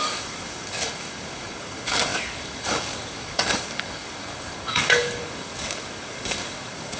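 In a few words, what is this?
clicks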